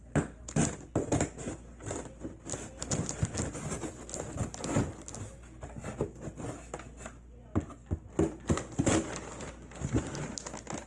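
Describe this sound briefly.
Scissors cutting and tearing clear tape on a cardboard shipping box, with the cardboard flaps scraping and crinkling as the box is worked open. The sounds come in irregular bursts of crackling and clicking.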